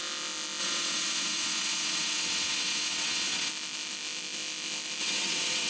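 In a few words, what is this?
TIG welder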